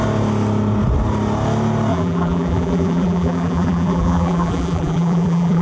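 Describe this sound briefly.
A 300-horsepower outboard motor on a speedboat running hard under tow load, its pitch dropping and climbing back a few times as the throttle changes, over a steady hiss of rushing water and wind.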